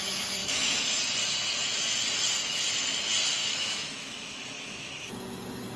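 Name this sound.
angle grinder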